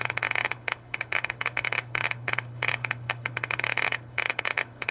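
Eberline RM-20 Geiger counter clicking rapidly and irregularly as its probe picks up radiation from a trinitite sample, about 1,000 counts per minute, over a steady low hum.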